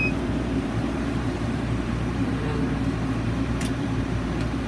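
Steady mechanical hum of a switched-on CO2 laser cutter and its running support equipment, with a short beep just after the start and a faint click about three and a half seconds in.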